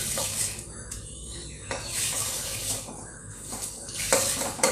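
Soaked, coarsely ground wheat being pushed by hand off a steel plate into a pressure cooker of warm water, in three bursts of rustling and splashing. There are two sharp knocks near the end.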